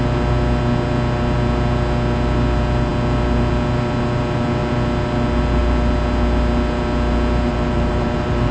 Backrooms Ambience
Featured in the game 'Noclip VR'!! Thank you so so much, Reality Games Online!
This is heavily inspired by the urban myth and/or creepypasta called The Backrooms, which have a very distinct atmosphere to them. This is my interpretation. However, this isn't exclusively for backrooms-related stuff! So by all means, if you're simply in need of some interior ambience of any sort, that's also why I made this for you.
No advanced processing was used to achieve this sound. I recorded an electrical box in my garage for the buzzing. For the 2nd layer, I turned on some fans in my room, and made a long mono recording of the white-noise. I then split the recording in half, and used each half for the left and right channel, giving it a stereo sound. I then spent an hour leveling all of it because I'm a perfectionist. Yay.
Hardware & Software Used:
-Audacity
-Zoom H4n Pro (Buzzing)
-Rode NT1 (Fan-noise)
(As long as you don't blatantly steal credit, of course.)
room, electricity, workplace, inside, creepypasta, ambience, fluorescent